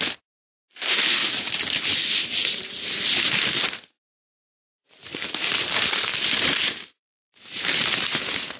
Handling a turning pages of a newspaper or journal.
Focusrite 2i2 3rd GEN
Sennheiser MKH50
news, read, magazine